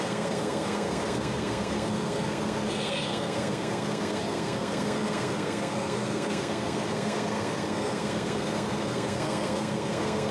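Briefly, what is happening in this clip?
Steady hum of a running motor under an even rushing noise, holding one pitch throughout.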